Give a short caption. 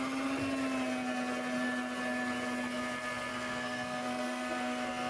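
Black & Decker electric hand mixer running steadily, its beaters churning a thick fish-soufflé batter in a plastic bowl.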